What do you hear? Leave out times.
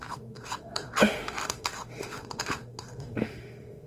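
Dial of a combination padlock being turned by hand.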